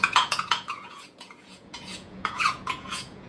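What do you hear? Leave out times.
Metal spoon scraping and clinking against a stainless steel measuring cup as mayonnaise is scraped out of it into a glass bowl.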